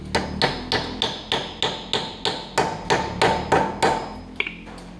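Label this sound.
hammer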